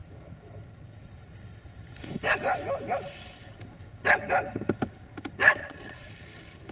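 A dog barking in short runs of a few barks each, beginning about two seconds in, with a single bark near the end.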